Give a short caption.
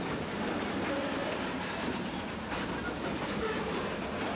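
Freight train's tank cars and boxcars rolling past, a steady rumble of steel wheels on rail with a clickety-clack of wheels crossing rail joints.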